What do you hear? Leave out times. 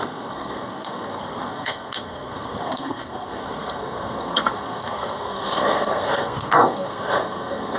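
A few sharp clicks and knocks of gear being handled.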